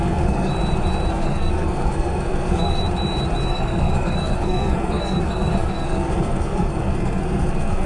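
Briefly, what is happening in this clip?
Single engine air tanker's engine and propeller running steadily, heard on board as the aircraft rolls fast along the runway.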